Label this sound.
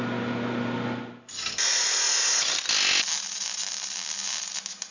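welder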